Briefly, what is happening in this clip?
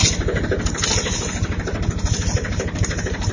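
Tractor engine running steadily at idle.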